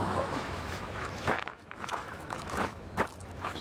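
Footsteps on a gravel or dirt roadside: a few irregular crunching steps through the second half, after a rushing noise that fades away over the first second and a half.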